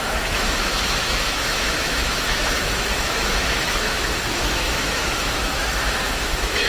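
Steady low rumble and hiss of background noise in a limestone cave, with faint distant voices near the end.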